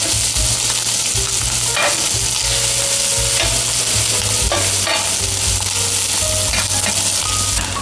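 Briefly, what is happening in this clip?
Chopped meat frying in a pan, sizzling, while a utensil stirs and scrapes it with sharp clicks and taps against the pan.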